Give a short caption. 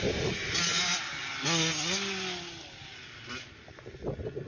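Dirt bike engines, a Yamaha YZ85 two-stroke and a Honda CRF230 four-stroke single, riding across grass.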